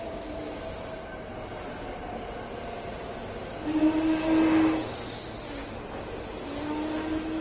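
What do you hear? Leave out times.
SEPTA Regional Rail electric train running along the platform, its steel wheels squealing in on-and-off tones over a slowly falling whine.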